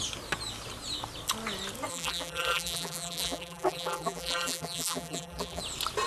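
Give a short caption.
Chickens clucking.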